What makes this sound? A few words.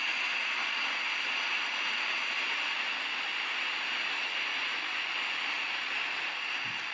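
radio static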